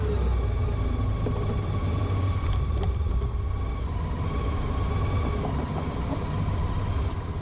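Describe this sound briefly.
Honda ST1300 Pan European's V4 engine running under way, with rushing wind and road noise. The engine's pitch rises and falls with the throttle and gear changes.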